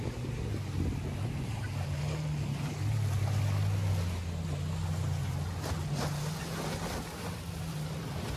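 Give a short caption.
Jet ski engine running out on choppy water.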